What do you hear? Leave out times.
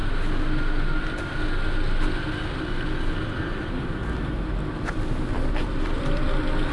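A steady low rumbling drone with faint held tones, swelling and easing slightly.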